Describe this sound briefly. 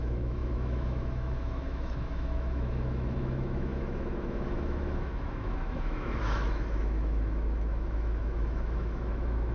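A car driving along a highway, with a steady low rumble of road and engine noise.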